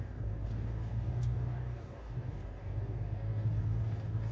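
Heavy truck's diesel engine running at low speed as the truck is manoeuvred, a steady low hum that dips briefly about two seconds in.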